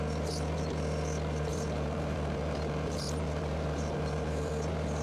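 Case 1845C skid steer engine running steadily under load while powering a backhoe attachment's hydraulics as it digs, with a steady whine over the engine note and a few brief hissy bursts.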